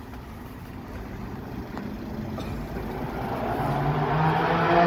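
A motor vehicle approaching on the street, its engine hum growing steadily louder through the second half.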